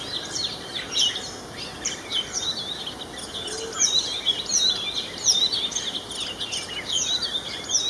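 Several small birds calling at once: a dense run of short, high chirps, many of them sliding down in pitch, over a steady low background noise.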